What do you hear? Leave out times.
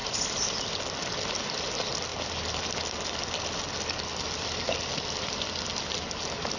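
Food sizzling and crackling in a small frying pan, a steady hiss with scattered pops.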